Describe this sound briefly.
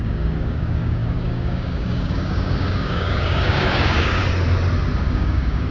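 A motor vehicle going past.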